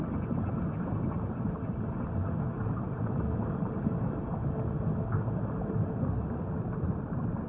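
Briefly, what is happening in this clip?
Low, steady underwater rumble of moving water.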